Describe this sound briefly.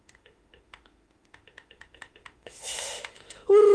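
Runs of light, quick clicks from an Xbox One controller's buttons as letters are picked one by one on the on-screen keyboard.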